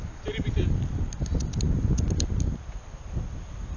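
Wind rumbling and buffeting against the microphone of a moving outdoor camera, with faint voices underneath.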